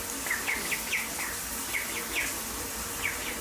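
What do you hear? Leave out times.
Ducklings peeping.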